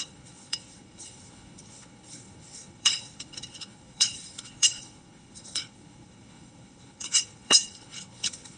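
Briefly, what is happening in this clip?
Metal spatula clinking and scraping against a glass dish as it stirs wet sand under water: irregular sharp taps and clinks, some ringing briefly, coming in clusters with short pauses.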